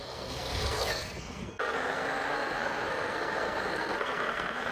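MJX Hyper Go RC monster truck driving on asphalt: electric motor whine and tyre noise, with the whine falling in pitch about a second in. From about two seconds in it is heard from a camera riding on the truck, a steady rush of tyre and wind noise over the motor whine.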